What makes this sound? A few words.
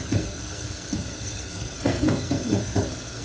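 running tap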